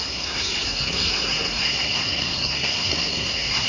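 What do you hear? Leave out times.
Crickets trilling steadily in a chorus at two high pitches.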